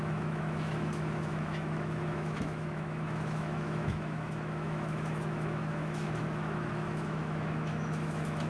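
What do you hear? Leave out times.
Sawmill's power unit running at a steady speed, with a few knocks of a log being rolled onto the carriage with a cant hook.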